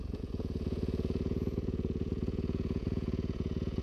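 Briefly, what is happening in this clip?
Dirt bike engine running steadily under the rider.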